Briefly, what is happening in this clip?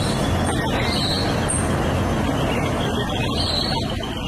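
Evening outdoor ambience.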